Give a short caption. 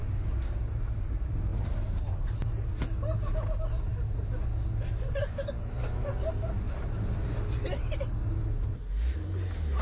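Citroën C15 van's engine and road noise, a steady low drone heard from inside the cabin while driving.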